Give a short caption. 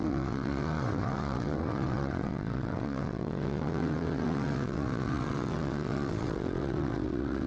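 Enduro dirt bike engine running hard, its revs rising and falling continually as the throttle is worked.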